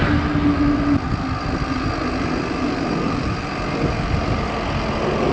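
Car traffic passing a moving bicycle, over low rumbling road and wind noise. A steady hum cuts off about a second in.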